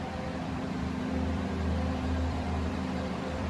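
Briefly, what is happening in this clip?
Stationary diesel train idling at the platform.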